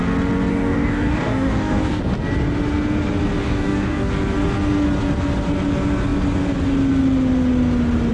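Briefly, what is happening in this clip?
Ski-Doo MXZ Blizzard snowmobile engine running under way with a steady rush of wind and track noise.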